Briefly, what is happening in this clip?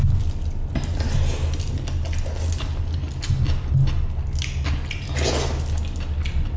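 Close-up eating sounds: a hand mixing rice and fish curry on a plate, wet chewing and lip smacks, with occasional clinks against the plate, over a steady low hum.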